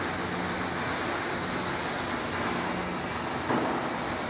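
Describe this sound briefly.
Steady, dense din of a street temple procession.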